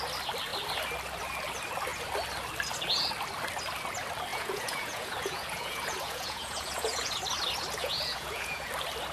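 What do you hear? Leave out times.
Water trickling and running steadily, like a small stream, with scattered short chirping calls and a few quick trills above it.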